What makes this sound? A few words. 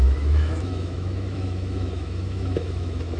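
diesel engine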